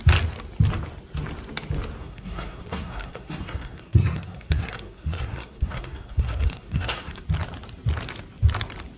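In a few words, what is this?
footsteps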